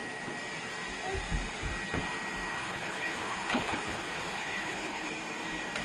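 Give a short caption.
Canister vacuum cleaner running steadily, its motor giving a high steady whine over the rush of air.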